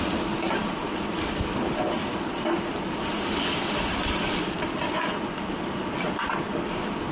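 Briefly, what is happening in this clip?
Onion pieces sautéing lightly in ghee with whole spices in a pan: a low, steady sizzle as they are stirred, with about seven sharp taps of the stirring utensil against the pan.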